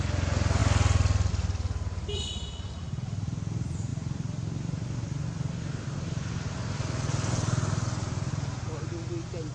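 Low engine rumble of passing motor vehicles, swelling to its loudest about half a second in and again near the end, with a few faint high chirps over it.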